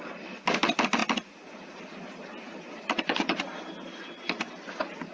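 Laptop keyboard keys clicking while a phone number is typed in: a quick run of keystrokes about a second in, another run after about three seconds, then a few single taps near the end.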